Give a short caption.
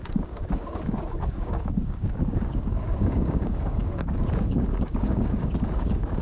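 Mountain bike riding down a rough dirt trail: tyres on dirt and stones, with a constant irregular rattle and knocking from the bike over bumps.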